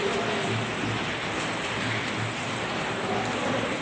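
Marker pen writing on a whiteboard, with a few faint short squeaks over a steady hiss.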